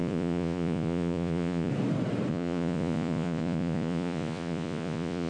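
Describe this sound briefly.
Tunnel car wash heard from inside the car: a steady rush of water spray on the body and windshield.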